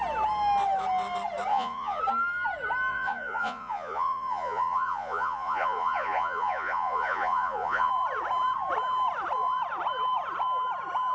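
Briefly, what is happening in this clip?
Sirens of several fire trucks sounding together as they drive past.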